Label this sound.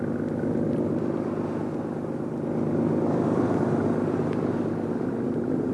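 engine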